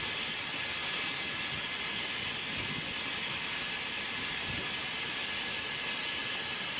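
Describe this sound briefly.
Eurocopter EC135 helicopter running on the ground with its rotor turning: a steady turbine whine over rotor and engine noise.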